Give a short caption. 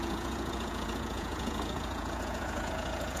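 Crawler tractor's engine running steadily as the tractor moves with its rotary tiller.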